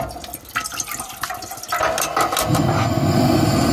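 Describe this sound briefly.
Water poured into a cooking pot.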